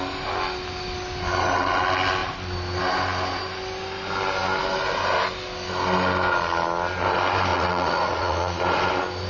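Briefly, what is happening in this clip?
Align T-Rex 500 flybarless electric RC helicopter flying aerobatics.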